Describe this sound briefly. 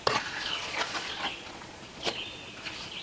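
Mortar being pressed and scraped between cordwood log ends: irregular short scrapes and knocks of a tool and gloved hands.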